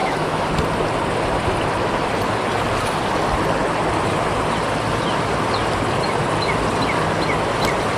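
Shallow creek water running steadily over rocks.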